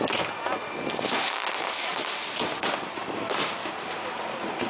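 Aerial fireworks shells bursting in a series of sharp bangs, irregularly spaced about one or two a second, over a steady background haze.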